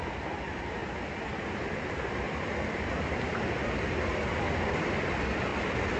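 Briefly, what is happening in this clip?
Steady rushing road and wind noise of a moving vehicle, slowly growing louder.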